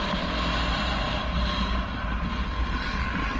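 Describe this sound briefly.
Dirt bike engine revving up and falling off again and again as it is ridden, its pitch rising and dropping with each throttle change. Heard from on board, with heavy wind rumble on the microphone.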